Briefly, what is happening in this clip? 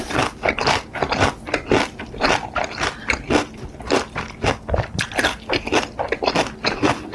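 Close-miked chewing and crunching of mouthfuls of bibimbap and kimchi.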